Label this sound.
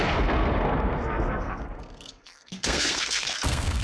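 explosion sound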